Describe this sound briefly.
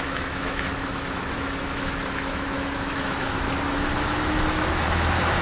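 Heavy Scania trucks' diesel engines running.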